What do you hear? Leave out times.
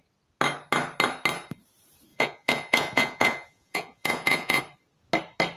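Metal spoons drumming on upturned plastic cups: quick runs of four to six sharp taps with short pauses between, each tap with a faint metallic ring.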